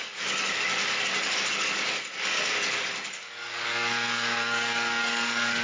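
Steady rush of falling water from Nachi Falls, a tall waterfall heard from its viewing area. About three and a half seconds in, a steady low hum joins it.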